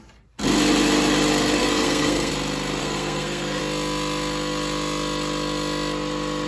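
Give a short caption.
A few clicks and knocks as a cup is set in place.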